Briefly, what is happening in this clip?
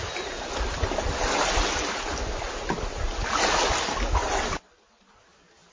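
Wind buffeting the microphone over the rush of water around an outrigger boat under way, in uneven gusts.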